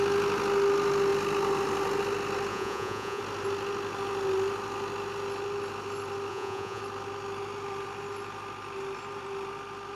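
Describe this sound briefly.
Fiat 640 tractor's four-cylinder diesel engine running steadily under load while dragging a wooden planker over tilled soil, fading gradually as the tractor moves away.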